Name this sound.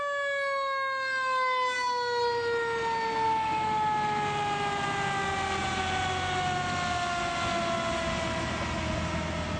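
siren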